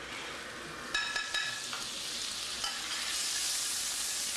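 Garlic sizzling in olive oil and butter in a pan as it is stirred, with a few short clinks just over half a second in; the sizzle grows louder in the second half.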